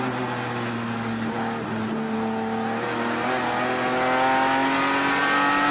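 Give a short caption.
BMW E36 race car's engine at racing speed, heard from inside the cabin. Its pitch climbs through each gear and drops at every shift, and the revs sag and waver through the corners.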